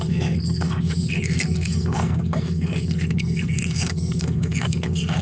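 Raw sugarcane being bitten and chewed: many short, crisp crunches and cracks as the fibrous stalk is torn with the teeth, over a steady low hum.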